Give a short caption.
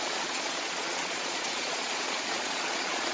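Heavy downpour of rain falling steadily, an even hiss.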